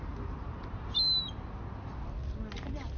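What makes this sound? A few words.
bird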